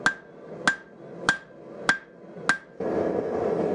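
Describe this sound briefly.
Hand hammer forging hot reclaimed field-harrow spring steel on an anvil.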